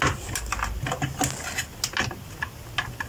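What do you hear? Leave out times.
Hands handling and fitting pieces of a laser-cut plywood clock model: faint, irregular light clicks and taps of wood on wood.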